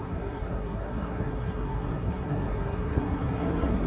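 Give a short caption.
New York City subway train on an elevated steel structure, approaching and running in with heavy wheel rumble and rail clatter that builds to a loud peak.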